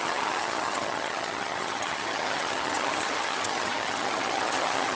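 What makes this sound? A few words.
rain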